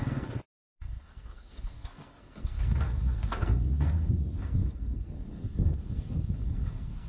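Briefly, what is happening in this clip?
ATV (four-wheeler) engine running and revving as it is driven up the ramp gate onto a utility trailer, its drone rising and easing off with the throttle.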